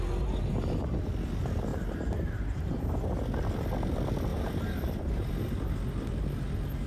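Car engines running in an open lot, a dense rumble over a deep, steady low hum.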